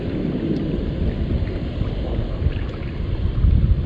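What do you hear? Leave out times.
Wind buffeting the microphone: a heavy, uneven low rumble.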